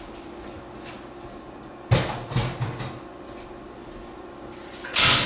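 A door or gate being handled: a sharp knock about two seconds in and a couple of lighter bumps, then a scraping rush lasting about a second near the end.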